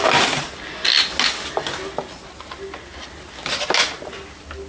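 A clear plastic ruler being handled and slid across the resin-drill surface of a diamond painting: a few short scraping swishes with quiet between them.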